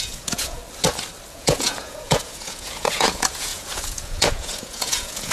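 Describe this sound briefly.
A small spade chopping into the ground, with about nine sharp, uneven strikes.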